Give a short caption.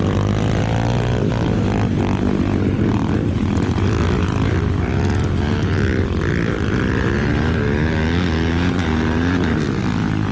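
Off-road trail motorcycle engines running and revving, their pitch rising and falling again and again.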